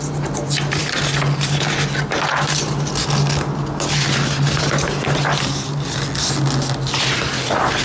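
Sheets of paper handled and flipped over on a wooden tabletop: irregular rustling and crinkling, with a few sharp snaps of the paper.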